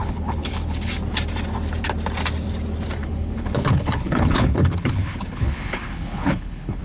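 Car engine idling with a low hum that stops a little over halfway through, followed by a jangle of keys and a run of clicks and clunks as someone moves about the cabin to get out of the car.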